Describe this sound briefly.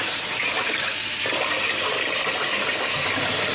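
Kitchen tap running into a stainless steel pot of rice in the sink while a hand swishes and stirs the grains, washing the starch off.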